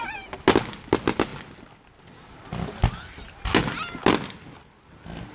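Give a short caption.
Fireworks going off.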